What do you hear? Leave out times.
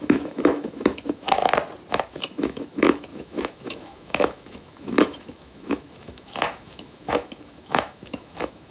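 Close-miked crunching bites into a chunk of grey clay, each bite a sharp crack, with softer grinding chewing in between at an irregular pace.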